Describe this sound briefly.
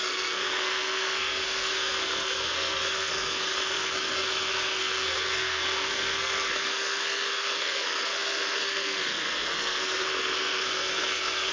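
Cordless reciprocating saw running steadily, its blade cutting into a bird carcass.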